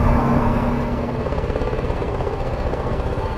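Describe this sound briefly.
BMW G310 GS's single-cylinder engine running at low revs, close to idle, as the motorcycle is ridden slowly in to park.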